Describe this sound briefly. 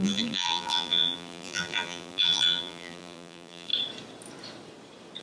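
A metal fork and cutlery clinking against a ceramic bowl.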